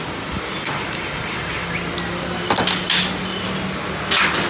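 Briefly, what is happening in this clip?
Several sharp metal clicks and knocks as refrigerator compressor parts are handled and set down, over a steady low hum.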